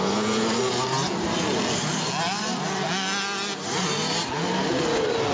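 Several 65 cc two-stroke motocross bikes racing on a dirt track, their engines revving up and down over one another.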